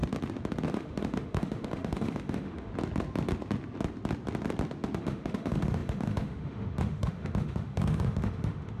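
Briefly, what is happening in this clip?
Aerial firework shells bursting in a rapid, continuous barrage of bangs, many overlapping.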